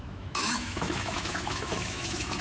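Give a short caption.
Water running from a tap into a plastic water dipper.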